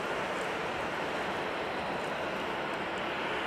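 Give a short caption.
Boeing 737-800 BBJ2's CFM56-7B turbofan engines at landing approach thrust: a steady jet rush as the airliner passes low over the runway and touches down.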